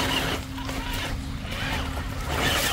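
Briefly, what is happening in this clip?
Electric RC rock crawler wading through a shallow creek: water splashing and sloshing around it in uneven surges, over a steady low whine from its brushless motor.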